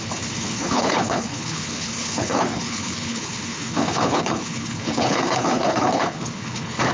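Sliced onions and green pepper sizzling in a nonstick frying pan, starting to soften and change colour, with a spatula scraping and stirring them in strokes about every one to two seconds.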